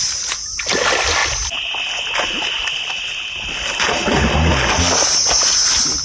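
Water splashing as a hooked fish is hauled out of shallow river water, and the landed fish flapping and thumping on grass. The sound changes abruptly several times, as one short clip cuts to the next.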